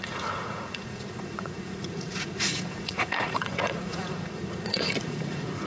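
Light clicks and taps of wooden sticks and a potato being handled on a homemade wooden spiral potato cutter, scattered through the middle, with a fly buzzing faintly near the start and again near the end.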